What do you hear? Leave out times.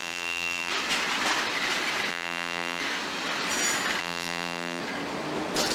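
Freight train of container wagons rolling past.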